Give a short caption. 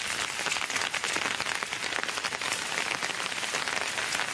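Steady rain: a dense, even hiss of many small drop impacts that keeps up without change.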